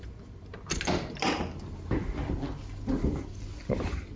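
Multi-pin cable connector being unplugged from a clock's metal back panel: a few sharp clicks and rattles of the plug, the sharpest about one and a half seconds in, followed by lighter handling knocks.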